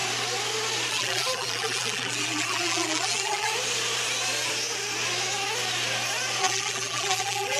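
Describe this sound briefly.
Several 1/8-scale nitro truggies' small two-stroke glow-fuel engines racing, their pitch rising and falling as the throttles open and close. A steady low hum runs underneath.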